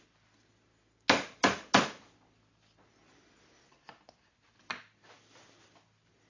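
Three quick, sharp taps a third of a second apart, then a couple of faint knocks, as end caps are tapped into the ends of the table saw's frame components.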